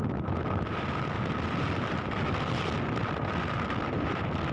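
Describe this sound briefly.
Heavy wind buffeting the microphone of a moving motorcycle, with the bike's engine running steadily underneath and a thin steady whine throughout.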